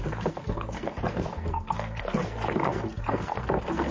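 A hand swishing a toy car through a basin of foamy soapy water: irregular sloshes and splashes.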